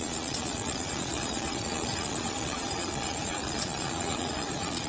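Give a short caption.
Crickets chirring in a steady high trill over the low running of a CC201 diesel-electric locomotive approaching along the track.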